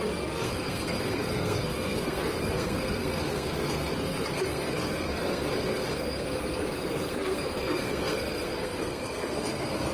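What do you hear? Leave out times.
Metal lathe running, its cutting tool scraping through a cast timing-gear blank with a steady squealing, under the running of other workshop machines.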